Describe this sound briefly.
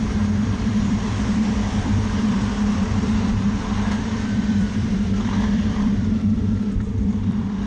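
Road traffic on a wet road, heard from a moving bicycle: a queue of stopped cars and a lorry, with a steady low hum and rumble that stays unchanged throughout.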